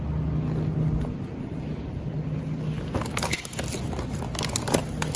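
Plastic grocery packaging crinkling and clicking as a clamshell of salad greens is handled and set into a shopping cart, with a few sharp crackles in two clusters in the second half, over a steady low hum.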